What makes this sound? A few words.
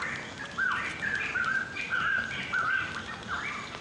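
wildlife chorus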